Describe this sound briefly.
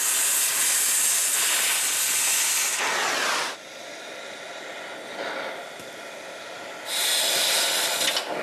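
Oxy-fuel cutting torch hissing as it burns the heads off completely rotted exhaust flange spring bolts.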